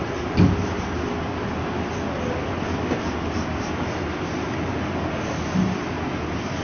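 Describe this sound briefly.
Pencil scratching across drawing paper in short sketching strokes.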